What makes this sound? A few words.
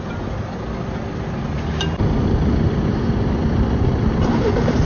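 traffic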